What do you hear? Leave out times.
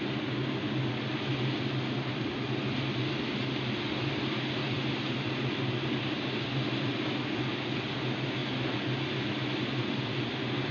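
Steady mechanical whirring of a running fan: a low hum with an even hiss over it, unchanging throughout.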